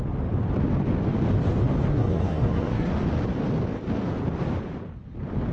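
Wind buffeting a GoPro Hero 5's microphone while a mountain bike rides fast down a dirt trail, with the tyres rumbling over the ground. The noise drops briefly about five seconds in.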